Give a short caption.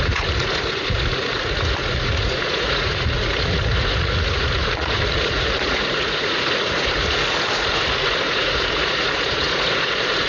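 Olive-oil ajillo sizzling steadily in a pan.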